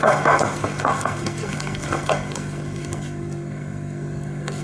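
Wire whisk beating an egg, sugar and cornstarch mixture in a glass bowl, the whisk clinking against the glass several times before the whisking stops after about two and a half seconds.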